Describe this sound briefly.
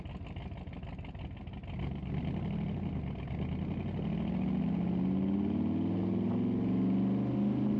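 Ford 427 FE side-oiler V8 on eight-stack Weber carburetors, driving.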